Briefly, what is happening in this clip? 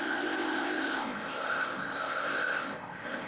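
Electric heat gun running, its fan motor spinning up to a steady pitch with a rush of blown air, as it shrinks heat-shrink tubing over a crimped butt connector.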